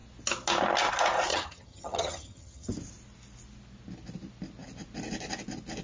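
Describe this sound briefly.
Pastel pencil scratching across textured pastel paper in short, uneven strokes, faint.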